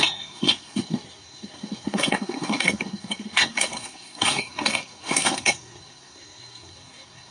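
Metal pipe and tube offcuts clinking and knocking together as they are rummaged through and picked up by hand, a run of irregular sharp knocks with a few louder ones; the handling stops about five and a half seconds in.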